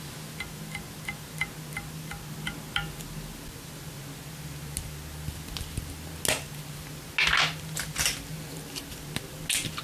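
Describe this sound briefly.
Sharp plastic clicks of makeup packaging being handled.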